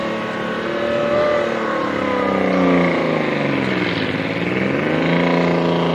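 Engine of a tracked armoured vehicle pulling it across rough ground. The engine note sags about three and a half seconds in, then climbs back up and holds steady.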